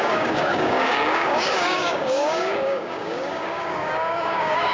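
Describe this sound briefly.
A drift car's engine revving up and down hard through a long run of slides, over the continuous squeal and scrub of tyres skidding sideways.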